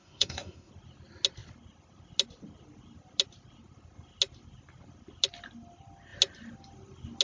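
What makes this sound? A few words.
timer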